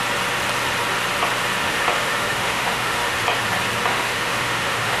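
Diced chicken and bacon sizzling in hot fat in a stainless steel pot: a steady frying hiss with a few small pops.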